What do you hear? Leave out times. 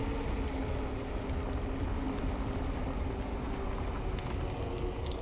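Mountain bike coasting fast down a wet asphalt road: wind rushes over the microphone and the wheels give a humming tone.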